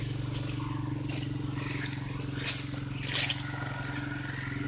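Riding lawn mower engine running at a steady speed, with a couple of short knocks or clicks in the middle.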